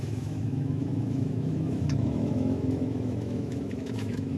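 Steady low engine rumble of motor traffic, with a slight rise in pitch near the middle, and a few faint clinks of a plastic spatula against a stainless steel mixing bowl.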